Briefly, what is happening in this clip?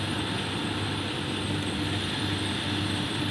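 Kubota DC-70 combine harvester's diesel engine and threshing machinery running steadily as it cuts lodged rice, a constant low drone.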